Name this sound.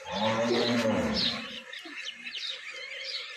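cow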